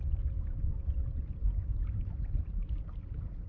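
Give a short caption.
Wind buffeting the microphone with water lapping against a small skiff's hull: a low, uneven rumble that swells and eases, with a faint steady hum underneath.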